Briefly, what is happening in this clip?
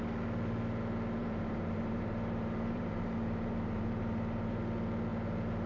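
Steady drone of a light aircraft's piston engine and propeller heard inside the cockpit, picked up by a dash camera's microphone.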